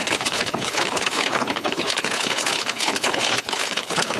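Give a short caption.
Hail and heavy rain pelting a moving vehicle, a dense crackle of many small impacts.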